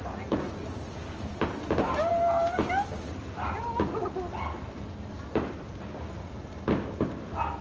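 Firecrackers going off in sharp, irregular cracks about once a second, with a drawn-out wavering call partway through.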